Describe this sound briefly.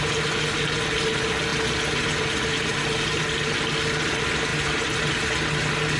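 Bathroom sink tap running steadily, its water splashing over makeup brushes as they are rinsed and rubbed on a silicone brush-cleaning mat in the basin.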